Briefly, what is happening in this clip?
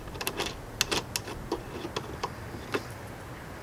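Scattered small clicks and taps of hand-held hardware being handled and fitted onto a plastic kayak anchor-mount bracket.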